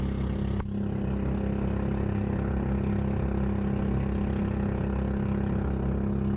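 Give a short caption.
Outrigger boat's engine running steadily under way, a constant drone.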